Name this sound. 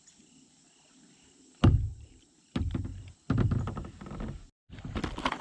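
kayak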